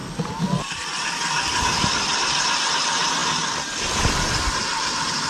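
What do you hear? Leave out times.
Power ice auger drilling a hole through lake ice.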